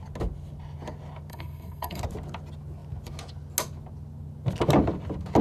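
Plastic clicks and rustling as a split-core current transformer is handled and closed around a service conductor, with one sharp snap about three and a half seconds in as its latch is pushed shut.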